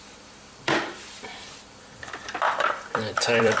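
A single sharp plastic knock about a second in, then a run of small plastic clicks and rattles as the white filter housings and connectors of a reverse osmosis water filter unit are handled and fitted. A man's voice comes in near the end.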